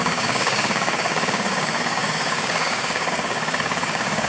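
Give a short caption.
UH-60JA Black Hawk helicopter running on the ground with its twin turboshaft engines and main rotor turning: a loud, steady rapid rotor chop over a constant high turbine whine.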